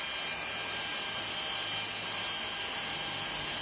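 RS-775 size 12 V brushed DC motor free-running with no load at 12 volts: a steady high whine over a hiss from the spinning armature and brushes.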